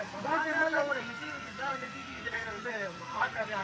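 A man speaking, with a thin steady tone in the background from about a second in.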